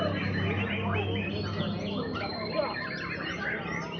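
White-rumped shamas (murai batu) singing: fast, varied chirps and whistled phrases that overlap one another, over a low murmur of voices.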